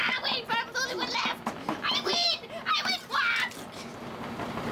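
Young voices shouting and exclaiming without clear words, dying down about three and a half seconds in.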